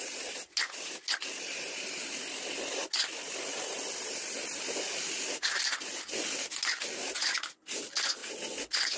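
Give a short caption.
Aerosol spray-paint can hissing as white paint is sprayed, a mostly continuous hiss broken by brief gaps and crossed by many sharp clicks.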